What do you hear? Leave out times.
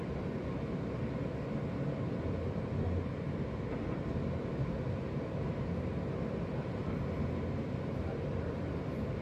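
Rapid-transit L train running along the track, heard from inside the car: a steady rolling rumble of wheels on rails, with a faint steady whine above it.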